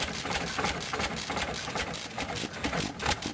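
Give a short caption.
McCormick-Deering Model M single-cylinder hit-and-miss engine running, its exhaust popping at irregular spacing through a home-made perforated pipe muffler amid steady mechanical clatter.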